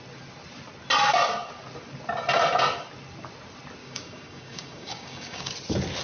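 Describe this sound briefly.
A metal spoon clanking against a steel cooking pot.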